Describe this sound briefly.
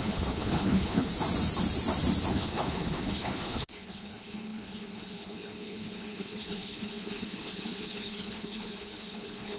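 Steam train heard from a carriage window.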